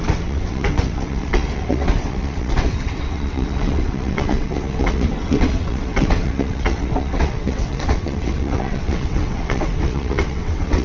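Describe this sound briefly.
Indian Railways sleeper-class passenger coaches rolling past close by as the train departs.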